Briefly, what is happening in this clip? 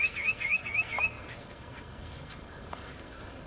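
Wild turkeys calling.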